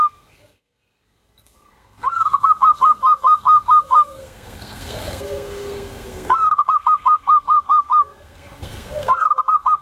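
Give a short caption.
Zebra dove (perkutut) singing.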